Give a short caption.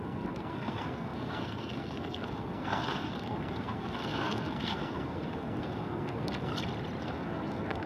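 Choppy sea water sloshing and splashing close to the microphone over a steady low rumble, with scattered sharp splashes.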